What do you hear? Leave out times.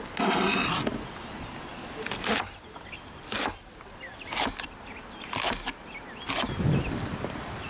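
A kitchen knife slicing onion and peppers on a wooden cutting board.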